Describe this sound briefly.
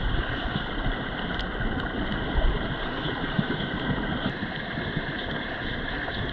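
Steady rushing of a clear mountain stream's flowing water, with a low rumble and a few faint clicks and knocks.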